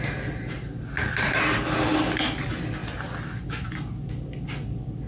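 Metal knife cutting through a layered puff-pastry Napoleon cake, with a light rustle and several sharp clicks of the blade against the plastic tray, the loudest about a second in and fainter ones later.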